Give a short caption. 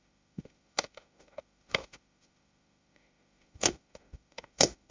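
White slime being pressed, poked and folded by hand.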